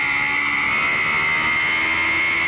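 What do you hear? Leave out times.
Kawasaki Z750 inline-four engine at track speed, heard close to the engine cases: the revs rise and fall through the corners.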